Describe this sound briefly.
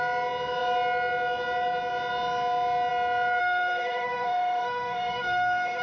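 Tornado warning siren with a rotating horn sounding a steady tone during a test, its pitch held level rather than wailing.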